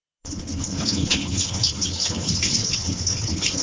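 Tap water running into a sink as a steady hiss with faint ticks and splashes, starting after a moment of dead silence at the very beginning.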